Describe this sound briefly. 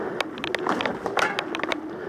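Mountain bike jolting along a rough dirt trail: a dense, irregular rattle of sharp clicks and clunks from the bike and camera mount over bumps, with a wavering buzz underneath.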